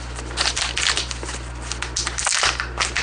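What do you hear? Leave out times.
Wrapper of a 2012 Topps Gypsy Queen baseball card pack being handled and torn open.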